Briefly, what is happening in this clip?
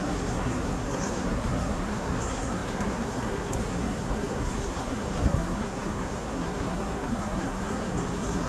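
Steady low outdoor rumble with faint, short, high bird chirps scattered throughout.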